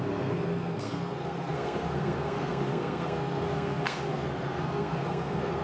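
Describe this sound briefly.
Vacuum pump running steadily with a constant mechanical hum, pulling vacuum on the bagged panel during resin infusion. A few brief high ticks sound over it.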